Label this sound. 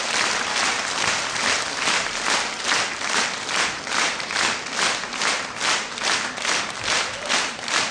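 clapping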